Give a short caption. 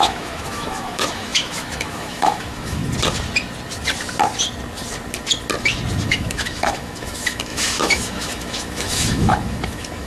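Pickleball dink rally.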